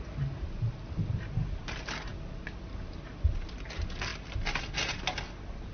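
Thin plastic wrapper crinkling in short crackly bursts as a cheese slice is peeled from it, with a few soft thumps of food being laid on the sandwich.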